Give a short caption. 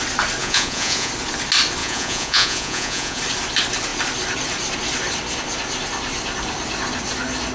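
Chopsticks beating eggs in a small bowl.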